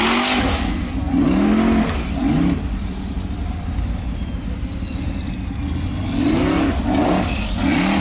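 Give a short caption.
Formula Offroad buggy's engine revving hard in repeated short bursts, each rising in pitch and falling away, while its paddle tyres throw dirt.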